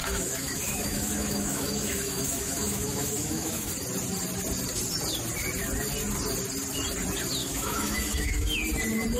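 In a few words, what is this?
bird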